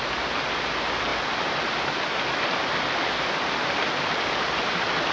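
Mountain stream rushing over a small rocky cascade: a steady, even rush of water.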